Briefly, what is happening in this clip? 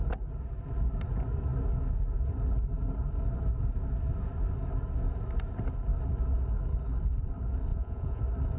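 Wind buffeting a handlebar-mounted action camera's microphone on a moving road bike, a steady low rumble mixed with tyre noise on asphalt.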